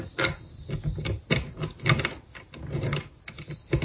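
Light, irregular metallic clicks and taps, several a second, from fingers working a bolt and T-nut into the slot of the CNC's aluminium extrusion rail and handling the gantry against it.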